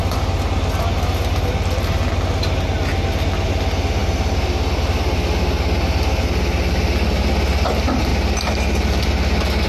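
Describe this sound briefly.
Heavy crane truck's engine running steadily under load as its cable hoists an overturned ZIL-130 truck back onto its wheels.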